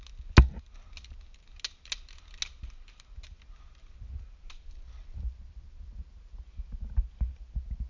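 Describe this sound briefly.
Airsoft electric guns firing.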